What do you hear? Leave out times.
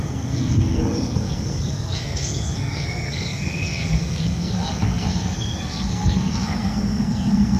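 Distant Airbus A319-132 climbing overhead.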